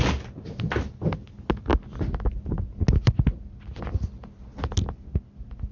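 A closet door being opened by its knob, with a rustle and latch click at the start, then a series of sharp clicks and knocks, several in quick succession about two and a half seconds in.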